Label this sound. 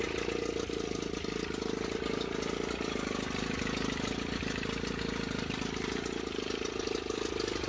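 outboard motor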